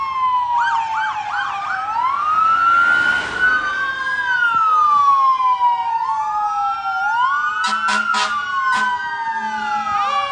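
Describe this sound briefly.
Several police and fire vehicle sirens sounding at once, their wailing pitch sweeps rising and falling and overlapping.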